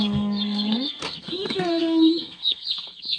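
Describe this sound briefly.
A box of day-old Cornish Cross broiler chicks peeping nonstop, many high, quick chirps overlapping into a continuous chorus.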